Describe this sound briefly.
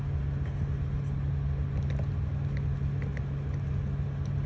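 Steady low hum of the Creality Ender 3 3D printer's cooling fans running, with a few faint light clicks as fingers work the extruder's tension arm.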